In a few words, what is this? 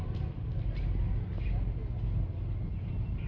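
train horn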